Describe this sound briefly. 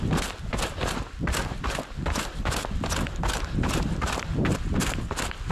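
Hiker's footsteps on a dirt and rock forest trail, a quick, even walking rhythm.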